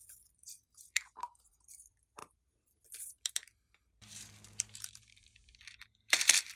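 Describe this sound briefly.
Plastic toys and containers being handled and opened over a tray of slime: sharp clicks and taps.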